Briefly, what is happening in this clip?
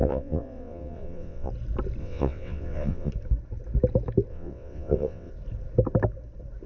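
Muffled underwater sound picked up by a submerged action camera.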